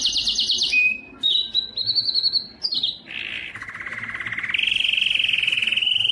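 Male canary singing: a string of fast, evenly repeated trills. It starts with high, quick trills, breaks off briefly, then shifts about halfway through to a lower rolling trill that runs on for several seconds.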